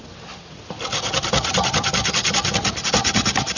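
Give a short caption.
Coconut flesh being grated by hand on a homemade grater of nail-punched sheet metal.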